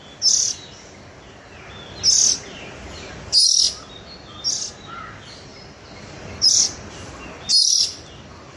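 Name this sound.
bird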